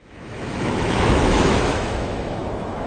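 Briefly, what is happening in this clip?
A rushing wash of noise with no pitch or beat.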